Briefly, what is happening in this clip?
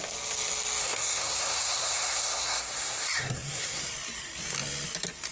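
Hydraulic rescue tool working on a car's door frame and pillar.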